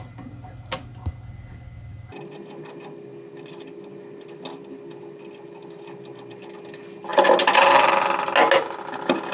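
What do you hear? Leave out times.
Socket ratchet wrench clicking as it tightens the 12 mm rocker-arm bolts on a motorcycle cylinder head. After a quiet start there is a brief clatter of handling.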